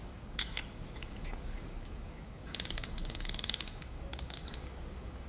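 Micrometer ratchet stop clicking as the thimble is turned to close the spindle on a ground steel parallel; the clicks mean the spindle has seated on the part at measuring pressure. One sharp click comes first, then a fast run of clicks for over a second and a shorter run just after.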